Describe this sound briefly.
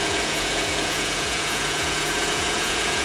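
MerCruiser 5.7 L V8 (350 small-block Chevy) inboard boat engine idling steadily, heard from just above the open engine hatch. It is running evenly, which the owner judges sounds good.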